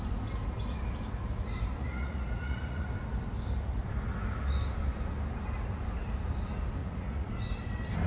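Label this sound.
bird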